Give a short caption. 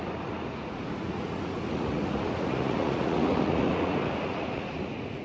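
Ocean water noise.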